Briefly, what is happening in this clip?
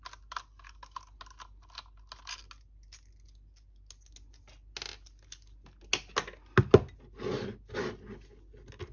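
Plastic casing of a clone power-tool battery pack being worked open.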